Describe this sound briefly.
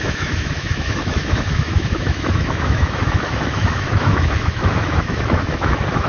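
Riding on a motorbike at night: engine and road noise under heavy, gusty wind buffeting on the microphone, with a faint steady whine throughout.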